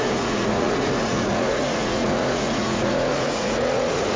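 Full-size SUV's engine revved over and over through its exhaust, the pitch rising and falling in repeated blips; very loud.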